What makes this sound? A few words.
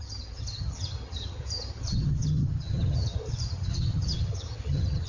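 wind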